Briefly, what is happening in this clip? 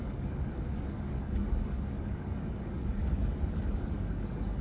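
Steady low road and engine noise of a car, heard from inside the cabin while driving.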